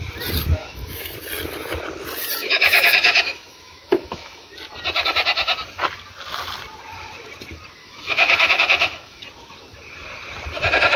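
An animal bleating, four wavering calls about a second long each, spaced two to three seconds apart. There is a single sharp click just under four seconds in.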